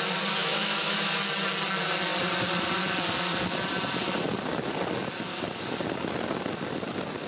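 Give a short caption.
Multicopter drone's electric motors and propellers whirring steadily, as picked up by its onboard camera: a loud, even rush with several steady, slightly wavering tones.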